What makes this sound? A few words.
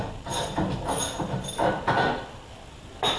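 ratchet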